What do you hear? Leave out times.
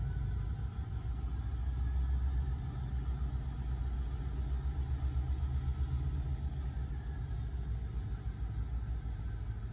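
CSX GP38-3 diesel-electric locomotive rumbling past at low speed while switching.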